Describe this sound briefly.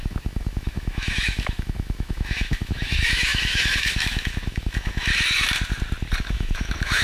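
Axial Yeti XL RC rock racer driven in throttle bursts over mud and gravel: six or so bursts of motor and tyre hiss, with a fast steady ticking underneath. Its drivetrain is binding, which the owner took for a blown differential; it was a screw backed out of the diff cup.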